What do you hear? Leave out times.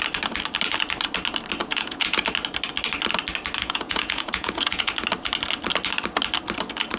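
Odin Nova65 aluminum keyboard with a polycarbonate bottom, fitted with Gateron Ink Black V2 switches lubed with Tribosys 3203 on an aluminum plate, typed on fast and steadily. The keystrokes are clacky, with little echo.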